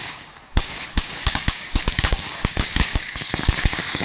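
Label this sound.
firecracker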